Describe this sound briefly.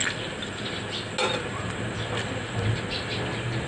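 Metal clinking against a stainless steel cooking pot as shrimp are turned with tongs.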